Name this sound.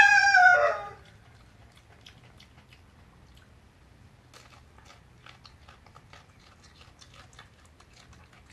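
rooster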